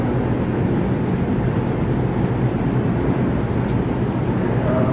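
A steady low rumbling noise, with a couple of faint clicks late on.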